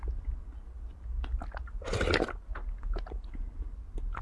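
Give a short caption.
A person slurping the leftover sauce straight from a large glass bowl held to the mouth.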